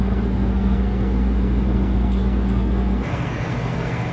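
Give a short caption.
Steady low hum with a few faint high tinkles.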